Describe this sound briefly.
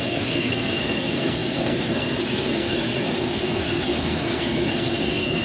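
Loud, steady drone of engine and turbine machinery during aircraft refuelling.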